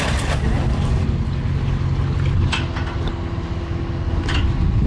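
Pickup truck engine idling with a low, steady hum, with a couple of light clinks about midway and near the end.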